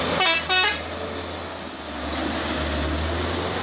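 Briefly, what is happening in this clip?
Truck engines running under load as trucks work up a steep, rough climb, with a horn tooting.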